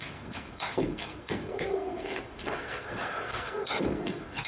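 Metal utensil mashing potato and margarine in a ceramic bowl, with a dozen or so sharp clicks at irregular intervals as it knocks against the bowl.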